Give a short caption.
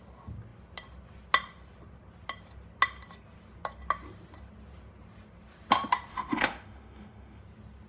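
A spoon clinking against ceramic bowls as soup is scooped into a small cup: a string of separate clinks, each with a short ring.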